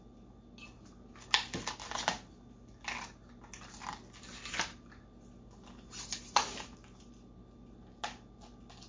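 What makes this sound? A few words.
shrink wrap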